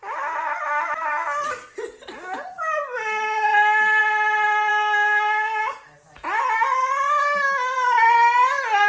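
Siberian husky howling: a short rough yowl and a few brief gliding calls, then two long howls, the first held on one steady note for about three seconds, the second wavering up and down in pitch.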